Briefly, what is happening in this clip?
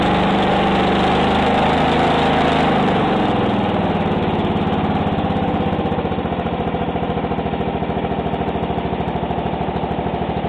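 Toro 16-44 HXL ride-on mower's Briggs & Stratton engine cold-started without choke.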